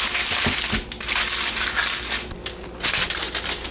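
Aluminium foil crinkling and crackling as it is pulled over and pressed down around a baking dish. The crackle is densest in the first second, then comes in shorter bursts with gaps between them.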